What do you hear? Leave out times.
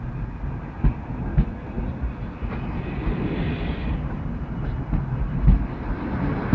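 PKP Intercity passenger coaches rolling slowly past at close range: a steady low rumble of wheels on the track, broken by irregular knocks and clicks as the wheels cross the rail joints.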